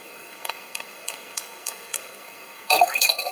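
A watercolour brush tapping against a hard container in light clinks, about three a second, then a quick run of louder sharp taps about two and a half seconds in as paint is flicked off the brush in spatters onto the paper.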